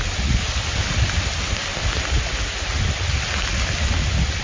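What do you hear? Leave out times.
Rain falling steadily onto a river's surface, an even hiss, with a low, uneven rumble underneath.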